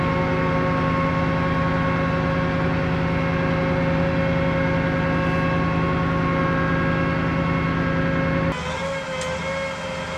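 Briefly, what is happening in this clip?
M270 Multiple Launch Rocket System tracked vehicle.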